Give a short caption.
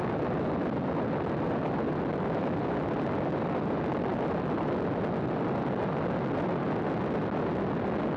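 Steady, loud rush of airflow on the microphone mixed with the engine noise of a Mooney M20C single-engine light aircraft in flight, descending on approach to land.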